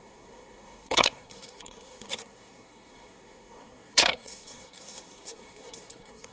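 Short, sharp handling knocks and clicks, four in all: a small click at the start, loud knocks about one and four seconds in, and a softer one between them.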